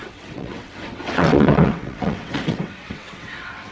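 Handling noise from a stack of record sleeves being shifted and pushed back into place, with a brief scraping rush about one and a half seconds in and a few light knocks after.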